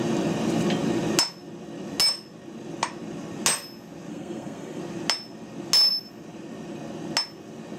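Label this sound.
hammer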